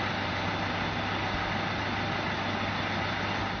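A motor vehicle's engine running steadily at idle, with a constant low hum under a loud, even noise that cuts in abruptly at the start.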